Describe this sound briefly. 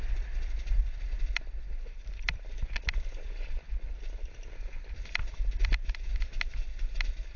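Mountain bike ridden fast downhill on a dirt trail, heard from a GoPro on the rider: a constant rumble of wind on the microphone under the hiss of tyres on dirt.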